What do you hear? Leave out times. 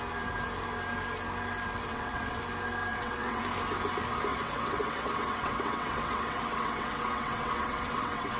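KitchenAid Professional 6000 HD stand mixer running, its wire whisk beating chocolate cake batter in a steel bowl.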